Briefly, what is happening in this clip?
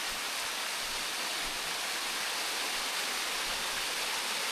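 Steady rush of a shallow creek's water pouring over a waterfall, an even hiss with no breaks.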